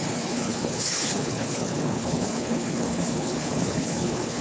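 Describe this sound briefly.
Loud, steady industrial noise on a steel-fabrication shop floor.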